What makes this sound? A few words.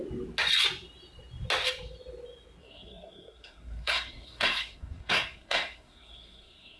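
spoon and plate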